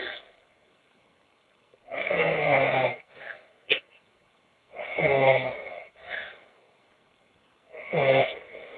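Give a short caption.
A sleeping man snoring.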